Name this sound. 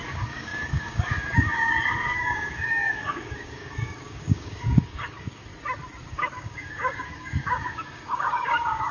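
animal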